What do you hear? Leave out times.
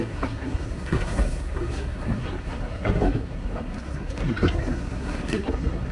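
Small waves slapping and knocking irregularly against the fibreglass hull of a drifting boat, over a steady low rush of wind on the microphone.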